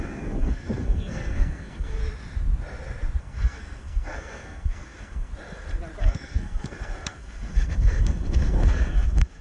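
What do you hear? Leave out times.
Body-worn camera on a player running on artificial turf: heavy low rumble of movement and wind, with sharp knocks of feet and ball and distant shouts from other players.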